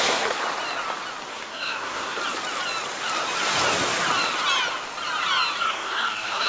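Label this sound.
waves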